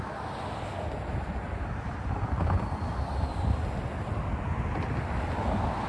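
Cars driving past over a road crossing, with steady tyre and engine noise and wind buffeting the microphone.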